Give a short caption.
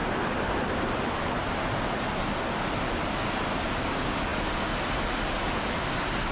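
Shallow rocky stream rushing over stones, a steady loud rush of water.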